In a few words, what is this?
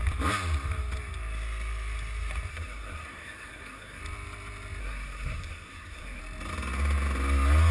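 motorcycle engine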